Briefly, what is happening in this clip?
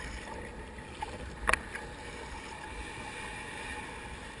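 Sea water splashing and lapping around a plastic sit-on-top kayak as the paddle blades dip in stroke after stroke, over a steady rush of wind and water.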